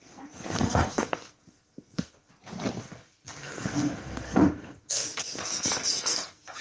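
Fabric rustling and scratching from a soft-sided suitcase as a hand pats the lid and a cat scrabbles inside it, in irregular bursts. A brighter, hissier rubbing comes about five seconds in and lasts about a second.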